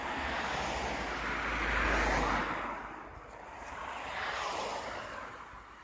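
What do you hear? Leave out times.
Road traffic passing.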